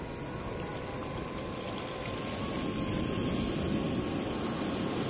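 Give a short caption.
Steady whine of a DJI FPV drone's motors and propellers under a loud rushing noise that swells and eases several times.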